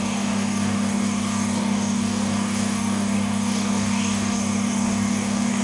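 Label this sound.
motor hum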